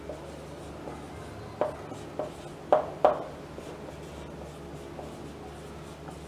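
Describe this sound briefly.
Dry-erase marker writing on a whiteboard.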